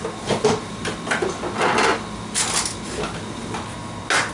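Bottles and jars clinking and clattering in an open refrigerator's door shelves as they are handled, in a string of separate knocks, then a single sharp knock near the end as the refrigerator door is swung shut.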